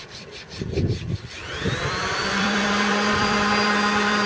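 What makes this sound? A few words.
power sander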